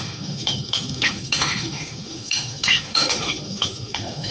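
Metal spoon stirring chopped mango salsa in a ceramic bowl, clinking and scraping against the bowl in irregular strokes.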